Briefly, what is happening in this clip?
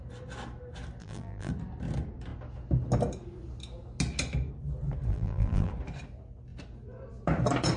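Metal hand tools clinking and scraping on a Shimano cassette lock ring as it is threaded on and tightened with a lockring tool, an adjustable wrench and a chain whip. There are light clicks throughout.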